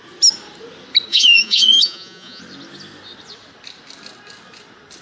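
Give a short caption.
A small bird chirping.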